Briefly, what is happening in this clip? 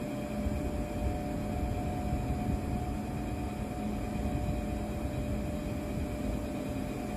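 Jewellery CNC engraving machine running: a steady hum with a constant high whine.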